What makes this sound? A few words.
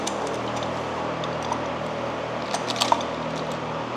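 timing chain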